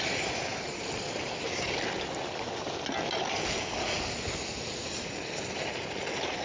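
Whole crabs in masala sizzling in a large iron kadai over a wood fire, stirred with a metal spatula that knocks and scrapes against the pan a few times over a steady sizzle.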